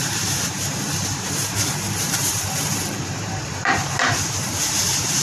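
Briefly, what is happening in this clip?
Clear plastic glove rustling as a hand works around a glass bowl of raw mince.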